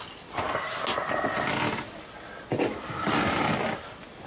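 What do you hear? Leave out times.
Handling sounds at a router table as it is set up.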